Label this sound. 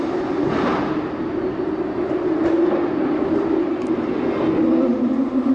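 race car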